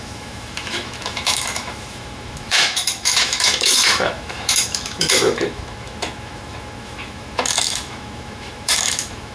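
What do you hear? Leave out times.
Metal hand wrench being worked on a wheelchair's brake mounting bolts to tighten them snug.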